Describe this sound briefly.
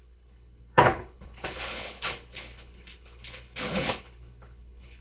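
Kitchen handling sounds.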